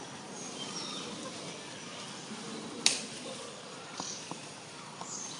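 Forest ambience: faint short high chirps over a steady background hiss, with one sharp click about three seconds in and a few lighter clicks after it.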